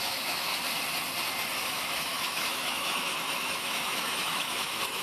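Large band saw ripping a thick wooden beam lengthwise: the blade cutting through the wood with a steady, unbroken noise.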